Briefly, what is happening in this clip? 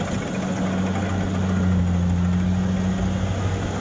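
Kubota DC-70 PLUS rice combine harvester running as it cuts and threshes rice: a steady diesel engine drone over the dense noise of its working cutter and threshing machinery.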